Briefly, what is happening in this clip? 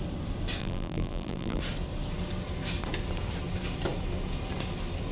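Scattered clicks and rattles of a washing machine's sheet-metal and plastic control-board tray being handled and its wire connectors worked, over a steady low machinery hum.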